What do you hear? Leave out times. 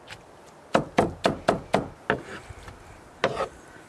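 Knife chopping food on a wooden cutting board.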